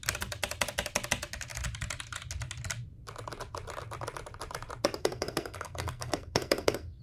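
Fast typing on a Roccat Vulcan Mini mechanical keyboard: a rapid run of key clicks that breaks off briefly twice, about three seconds in and again near the end.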